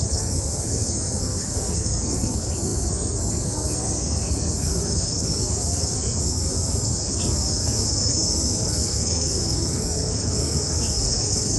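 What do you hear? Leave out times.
Background insects calling.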